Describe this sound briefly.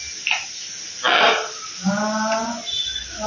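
Blue-and-gold macaw giving short harsh squawks.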